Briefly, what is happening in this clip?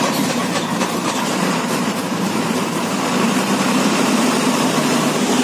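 A state transport bus's diesel engine running steadily on the highway, heard from inside at the front of the bus, with road and wind noise. The engine note shifts up and down as the bus changes speed, with occasional brief rattles.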